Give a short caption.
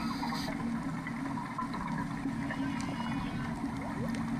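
Underwater recording of a scuba diver breathing.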